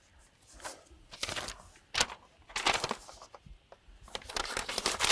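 Sheets of paper rustling and crinkling as they are handled, in short scattered rustles with a longer, denser rustle near the end.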